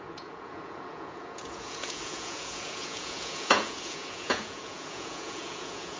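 Sliced fresh tomatoes sizzling in a hot frying pan as they are stirred with a wooden spatula. The sizzle swells up about one and a half seconds in, and the spatula knocks sharply against the pan twice near the middle.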